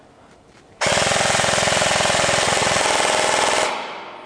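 Airsoft MP5 firing one long full-auto burst of about three seconds, starting about half a second in: a loud, rapid, even rattle of shots.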